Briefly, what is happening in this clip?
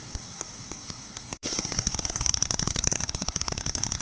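Long-eared bat echolocation calls: fast trains of sharp, high clicks that come thick and rapid.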